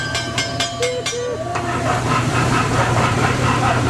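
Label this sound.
griddle cooking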